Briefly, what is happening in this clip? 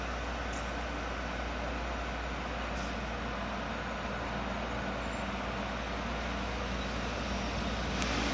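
Electric trains at a station.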